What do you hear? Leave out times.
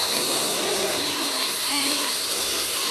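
Eastwood Contour SCT surface conditioning tool running at full speed, its abrasive drum grinding paint off a car's steel trunk lid. The motor's steady whine wavers in pitch as the drum is pressed and moved over the panel.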